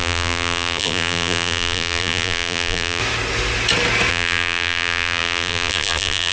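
Steady low hum with a few light clicks, then a quick flurry of taps and clicks near the end, as a machined aluminium handle is handled and turned over in the hands.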